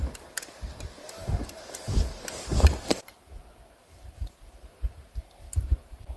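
Footsteps crunching and thudding in deep powder snow, an uneven step every half second or so. They are loudest in the first three seconds and fainter after that.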